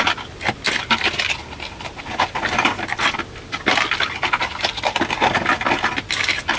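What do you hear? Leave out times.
Makeup products being sorted by hand and put into a basket: an irregular run of light clicks, taps and rustles as lipsticks, liners and palettes knock together and are set down.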